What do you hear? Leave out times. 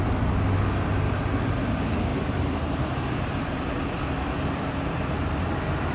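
City bus engines running, a steady low rumble with road traffic.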